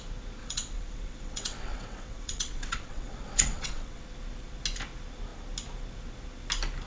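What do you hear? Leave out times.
Computer mouse and keyboard clicking at irregular intervals, sometimes two or three in quick succession, over a faint steady hum.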